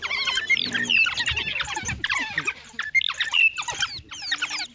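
African wild dogs twittering: a dense run of rapid, high-pitched chirps and squeaks, many short calls overlapping.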